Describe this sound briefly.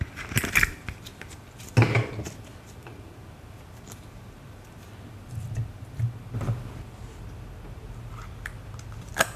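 Slime being stretched and squeezed by hand, giving sporadic sticky clicks and pops with quiet gaps between.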